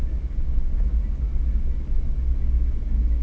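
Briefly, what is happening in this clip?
Jeep Wrangler driving on a rough dirt road, heard from inside the cab: a steady low engine rumble mixed with tire and road noise.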